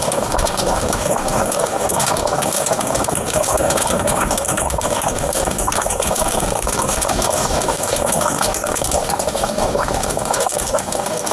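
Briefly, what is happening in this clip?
Water boiling hard in a steel pot hung over a campfire: a dense, steady bubbling with fine crackles.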